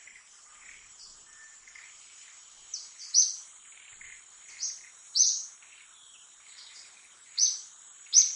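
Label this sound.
bird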